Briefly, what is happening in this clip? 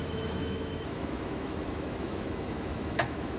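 Steady machine-shop hum.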